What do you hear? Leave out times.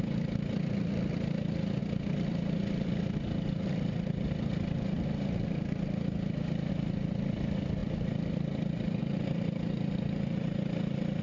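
Four-stroke single-cylinder kart engine, a Briggs & Stratton Animal, running hard at racing speed, its pitch rising and falling with the throttle through the corners.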